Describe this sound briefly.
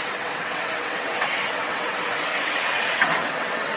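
DRB Class 52 steam locomotive 52 7596 hissing steam, growing slowly louder.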